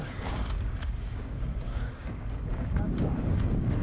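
Mountain bike riding over a rough dirt trail, heard from a handlebar-mounted camera: a steady rumble of wind on the microphone and tyres on the ground, with frequent sharp clicks and rattles from the bike over stones. It gets louder in the last second or so.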